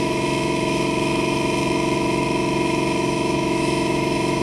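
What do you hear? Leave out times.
A boat's engine running steadily under way: a constant drone with several held tones that does not change in pace.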